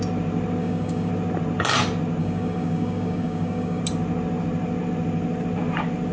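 Small metal lock parts clicking and clattering as the cylinder's core is worked free by hand: one louder metallic clatter about one and a half seconds in, a sharp click a couple of seconds later, then a few light ticks.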